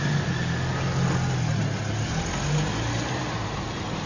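Car engines running as road traffic moves off across the railroad crossing, with a car driving past close by near the end.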